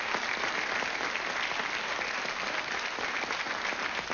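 Studio audience applauding, a steady continuous clapping.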